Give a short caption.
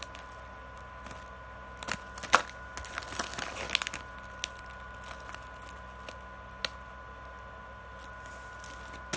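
Crinkly plastic snack packaging rustled and crackled in the hands as a bag of chips is turned over and another packet is picked up. The crackling comes in two stretches, with a faint steady high hum underneath.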